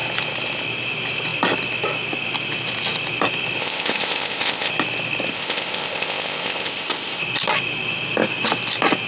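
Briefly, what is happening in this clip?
Steady high-pitched trill of crickets.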